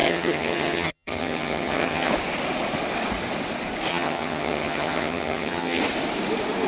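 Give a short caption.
Steady splashing and sloshing of a large crowd wading and working basket traps in shallow muddy water, with some wind on the microphone.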